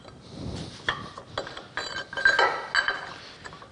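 Heavy cast iron and steel parts of an old cane mill clinking and knocking against each other as the rollers and shafts are fitted back into the frame by hand. A string of sharp ringing metal clinks, loudest two and a half to three seconds in.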